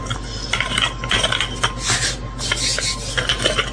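Wooden rolling pin rolling cookie dough on a floured wooden cutting board: scattered light clicks and knocks with a short hiss a little past two seconds in.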